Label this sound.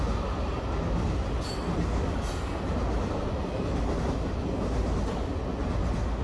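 train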